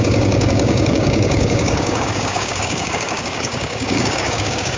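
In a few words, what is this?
motorcycle engine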